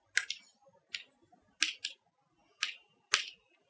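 Chalk tapping and scratching on a blackboard while words are written: a faint string of short, sharp clicks, about seven of them, at uneven spacing.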